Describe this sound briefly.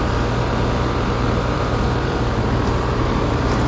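Older Carrier heat pump package unit running, with compressor and condenser fan humming steadily.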